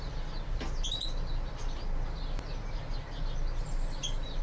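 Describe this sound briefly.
Caged European greenfinches giving a few short, sparse chirps over a steady low hum.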